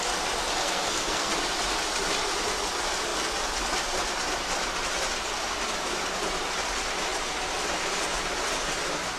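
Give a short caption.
O gauge model diesel train running on the layout track.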